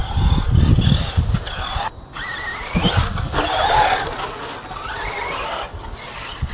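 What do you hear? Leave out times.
Tekno SCT410 RC short course truck driving laps, its electric motor whining up and down in pitch as it accelerates and slows, with tyres squealing and scraping on asphalt.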